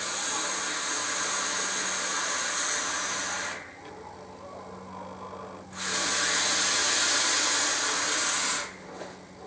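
A long direct-lung draw on an e-cigarette mechanical mod fitted with a 0.3-ohm sleeper coil build: a steady airy hiss of air pulled through the atomizer for about three and a half seconds. After a two-second pause comes a steady exhale of about three seconds as the vapour cloud is blown out.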